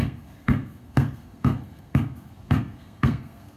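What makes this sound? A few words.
basketball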